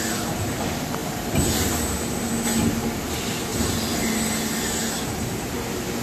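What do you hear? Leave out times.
Industrial machinery running on a shop floor.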